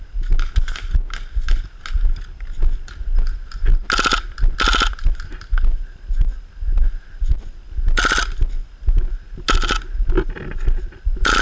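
Short full-auto bursts from KWA MP7 gas-blowback airsoft guns, each a rapid clatter under half a second: two in quick succession about three and a half to four and a half seconds in, then three more over the last four seconds. Walking footsteps thud softly about twice a second underneath.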